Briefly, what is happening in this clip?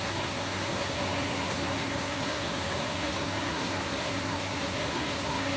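Small single-cylinder push-mower engine running steadily at a constant speed, its crankcase lubricated with car wax instead of oil.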